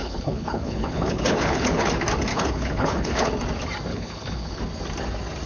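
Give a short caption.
Komatsu Avance-series hydraulic excavator's diesel engine running steadily while its steel crawler tracks clank and squeak as the machine travels.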